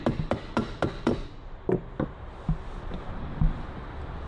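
Rubber mallet knocking on a Harley-Davidson WLA gearbox casing: a quick run of about eight blows at roughly four a second, then two more spaced out and a lighter one near the end. The casing is being tapped home over its rubber seal.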